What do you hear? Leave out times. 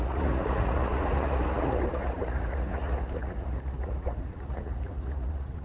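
Wind buffeting the microphone over the wash of the sea on breakwater rocks.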